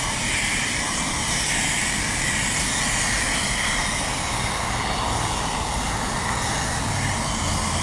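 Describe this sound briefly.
Steam cleaner jetting steam onto a car's dashboard, a steady hiss that swells and dips as the jet moves, over a low rumble.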